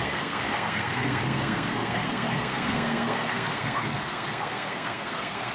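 Aquarium aeration: a steady rush of bubbling, splashing water from the tank's air stream, with a faint low hum coming and going underneath.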